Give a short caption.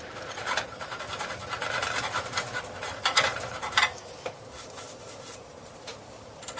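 Irregular scraping strokes of a hand tool cutting a slot in a cast metal fly cutter body clamped in a vise, with sharp clicks and taps between the strokes.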